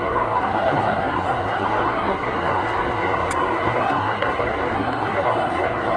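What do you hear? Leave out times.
E217-series electric multiple unit running along the line, heard from inside the front cab: a steady rumble of wheels on rail with a constant hum of high tones above it.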